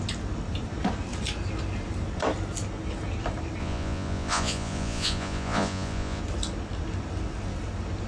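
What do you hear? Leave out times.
Close-up mukbang eating sounds: scattered wet clicks and smacks of chewing and mouth noises, over a low steady hum.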